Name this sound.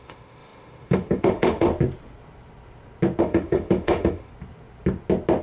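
knocking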